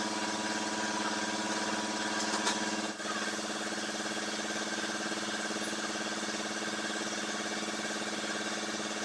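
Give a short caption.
Steady hiss of a gas brazing torch flame over a constant engine-like hum.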